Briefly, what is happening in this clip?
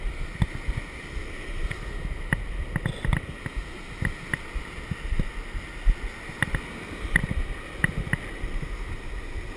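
Steady rush of river rapids and a small waterfall pouring between boulders, with frequent short, sharp clicks and knocks close to the microphone.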